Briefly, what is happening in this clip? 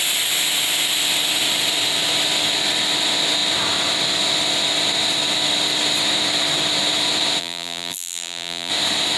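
Extrusion blow molding machine running: a steady mechanical hum with several steady tones over a high hiss.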